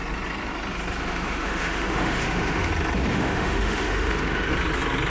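Flatbed tow truck's engine running steadily while the car is let down its tilted bed, with one short clunk about three seconds in.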